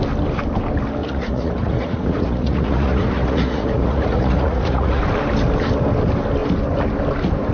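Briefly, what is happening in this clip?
Wind buffeting the microphone with a steady low rumble, while small waves slap and splash against the bow of a kayak moving through choppy water. A faint steady hum runs underneath.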